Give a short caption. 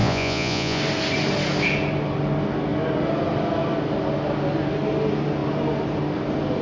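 Robotic machining cell running: the steady hum of machinery with a pulsing tone as the Kawasaki CX210 loading robot swings and places workpieces.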